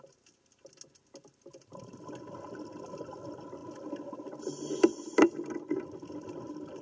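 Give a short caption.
Underwater sound: faint scattered crackling clicks.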